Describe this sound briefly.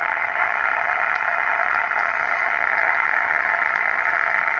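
Steady receiver hiss from a Kenwood TS-700SP 2-metre all-mode transceiver's speaker, an even white noise confined to a narrow band of middle pitches, with a couple of faint clicks from the test probe.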